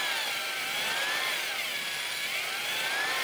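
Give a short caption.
Corded electric drill spinning a cylinder-cleaning brush in and out of a two-stroke outboard's cylinder bores, scrubbing out the grit left after plateau honing.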